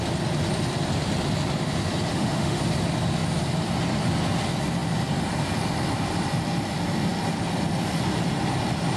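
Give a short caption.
Case IH Puma tractor's diesel engine running steadily as it drives past towing a header trailer.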